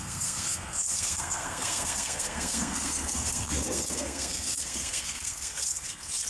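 Knapsack pressure sprayer's wand hissing in short, irregular bursts as the spray is triggered on and off over potted plants, with a low rumble underneath.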